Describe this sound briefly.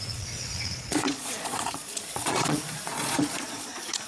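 Outdoor ambience of birds calling over a steady high insect buzz.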